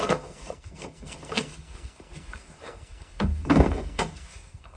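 Plastic knocks and clunks of a red jerry can and a Husqvarna chainsaw's fuel cap being handled while the saw is refuelled, with a louder cluster of knocks about three and a half seconds in.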